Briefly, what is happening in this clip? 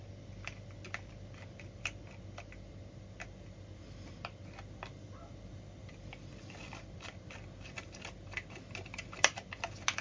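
Light, irregular clicks and taps of a wooden stir stick scraping resin out of a small plastic cup into a silicone mould, coming in short clusters with a single sharper tap now and then.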